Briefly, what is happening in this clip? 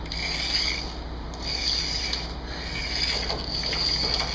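A barred owl's talons and beak scraping and rubbing at a caught remote-controlled toy mouse on newspaper, with a few sharp clicks.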